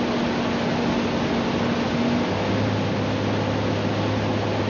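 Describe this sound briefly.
Boat's single outboard motor running steadily at cruising speed, a low even drone over the rush of wind and water from the planing hull and wake.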